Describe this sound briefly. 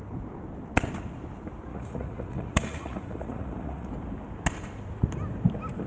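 Fireworks going off.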